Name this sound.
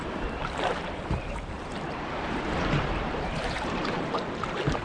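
kayak paddling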